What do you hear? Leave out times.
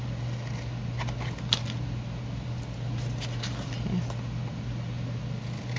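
Scissors trimming a thin, old book page: a few scattered sharp snips.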